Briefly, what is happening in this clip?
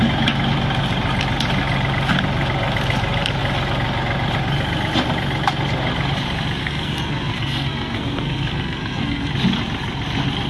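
Diesel engine of a 38 hp Kubota compact tractor with front-end loader running steadily while the tractor is driven, with scattered small clicks and knocks.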